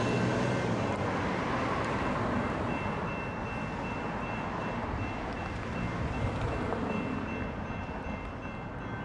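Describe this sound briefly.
Railroad crossing bell ringing steadily while a light-rail train rolls past with a broad rumble.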